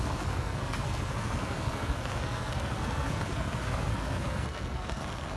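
Steady rush of heavy rain and flowing floodwater from a cloudburst, with wind rumbling on the microphone.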